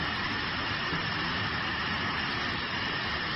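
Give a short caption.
Automatic carton packing machine and its bottle conveyor running: a loud, steady machine noise with a constant high whine and no distinct knocks.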